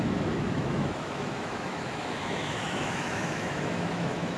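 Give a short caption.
Long Island Rail Road M3 electric train pulling out beside the platform: a steady rushing of wheels on rail.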